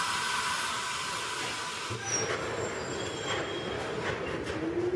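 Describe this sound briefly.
New York City Subway R127 refuse train with R32 cars.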